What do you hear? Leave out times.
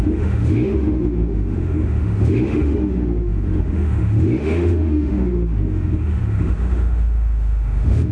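Chevrolet Impala 3.8 L V6 with a resonator delete and dual Flowmaster 80 mufflers, heard at the tailpipe, idling and revved in several short blips, each rising and falling back to idle.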